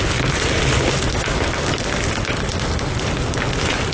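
Koh-I-Noor mixed-colour pencil lead in a lead holder scratching across paper as words are written, a steady dry scratching with many small irregular ticks from the lead.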